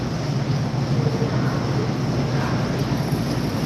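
Steady background noise of a large warehouse store: an even low rumble and hiss with no distinct events.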